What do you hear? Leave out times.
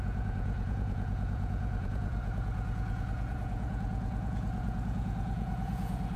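2014 Victory Cross Country's V-twin engine idling steadily through aftermarket Freedom Performance exhaust pipes.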